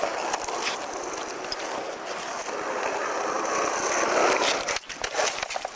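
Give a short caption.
Skateboard wheels rolling over rough asphalt.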